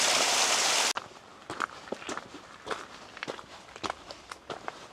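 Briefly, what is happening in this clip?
A mountain stream rushing steadily.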